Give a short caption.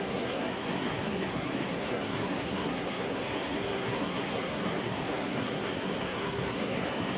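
Water rushing steadily through a culvert pipe, heard from inside it: floodwater held back by a beaver dam draining as the dam is cleared out.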